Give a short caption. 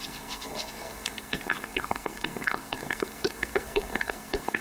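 Close-miked ASMR mouth sounds.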